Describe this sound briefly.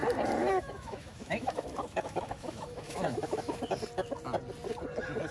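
Roosters calling.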